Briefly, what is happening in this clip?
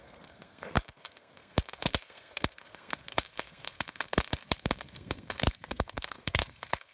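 Small ground fireworks going off.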